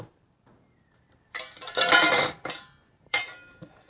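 Stainless steel Dixie mess tins knocking and scraping against each other and the camp cooker as they are handled and set down, with a metallic ring after the knocks. A short knock comes just after the start, the loudest clatter about two seconds in, and another ringing clank near the end.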